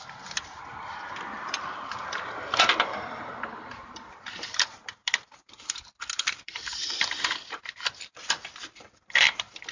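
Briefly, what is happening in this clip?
Handling sounds from a gloved hand working among wiring connectors and hoses in a car's engine bay.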